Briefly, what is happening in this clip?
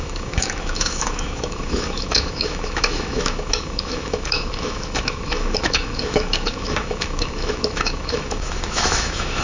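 Someone chewing a piece of dried, sugar-coated wild pear (dolbae jeonggwa), with many small, irregular crunches and clicks.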